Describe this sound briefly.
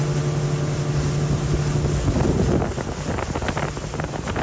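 Wind buffeting the microphone over the rush of water and the drone of sportfishing boats' engines running at speed.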